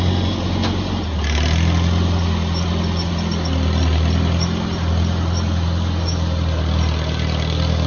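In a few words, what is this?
tractor engine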